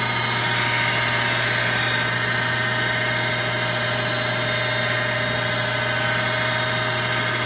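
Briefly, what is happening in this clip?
Mori Seiki Duracenter 5 CNC vertical machining center running with a steady low hum.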